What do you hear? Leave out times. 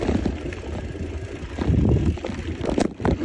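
Mountain bike descending a dirt trail: tyres rumbling over the dirt and the bike rattling.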